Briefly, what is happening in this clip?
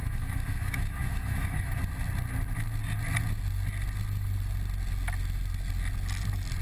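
ATV engine running steadily while the quad rides along a bumpy dirt trail, heard close from a camera mounted on the machine.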